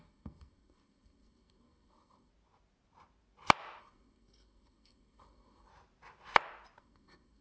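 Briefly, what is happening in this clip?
Kitchen knife cutting vegetables against a wooden cutting board.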